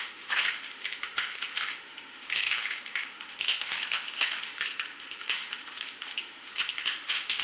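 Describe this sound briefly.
Plastic packaging crinkling and rustling as a vacuum-packed bag of mussels is handled and cut open.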